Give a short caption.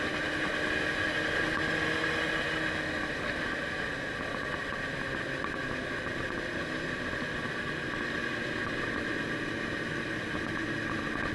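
On-board sound of a Ducati motorcycle riding at speed, with wind and road rush.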